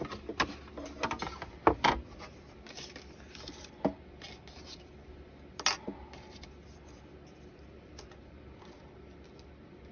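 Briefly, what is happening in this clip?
Clatter of the plastic cutting plates and metal die of a Sizzix Big Shot die-cutting machine being handled.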